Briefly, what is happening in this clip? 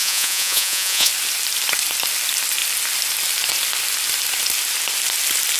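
Egg frying in a pan: a steady high-pitched sizzle with frequent sharp pops and crackles of hot fat.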